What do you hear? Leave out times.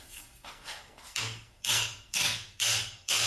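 Hammer blows on a sacrificial piece, driving a slotted metal knife guard down onto the blade's tang: a few light taps.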